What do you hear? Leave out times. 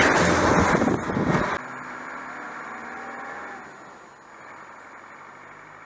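An off-road vehicle drives past on a gravel road.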